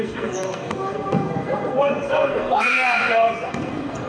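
Basketball game sounds in a gym: players and spectators calling out, and a basketball bouncing on the hardwood court, with a single knock about one and a half seconds in. A short, high-pitched tone rings out briefly about three seconds in.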